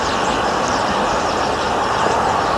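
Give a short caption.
A large flock of common starlings calling, many short high chirps and chatters over a steady rushing background.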